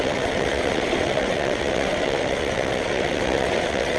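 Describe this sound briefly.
Shallow creek water running over riffles: a steady rush.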